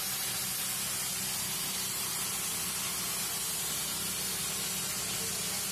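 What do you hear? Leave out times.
Hammer-mill grinder running at full speed while grinding maize kernels into feed meal, with its hammers spinning at about 3000 rpm. A loud, continuous hiss of grain being shattered sits over a steady machine hum.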